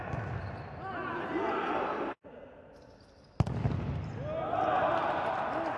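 Indoor futsal play in a large, echoing hall: shoes squeaking on the court and players shouting, with a sharp ball strike about three and a half seconds in. The sound cuts out briefly about two seconds in.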